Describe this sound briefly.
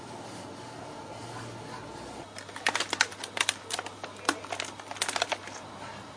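Crinkling and rustling of thin plastic plant trays being handled in scattered bursts as violas are pulled from their cells and set into compost.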